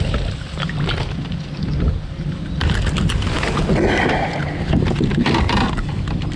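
A hooked largemouth bass being brought aboard a plastic fishing kayak: a run of knocks, rattles and splashes, loudest about three and a half to five and a half seconds in, over a steady low rumble.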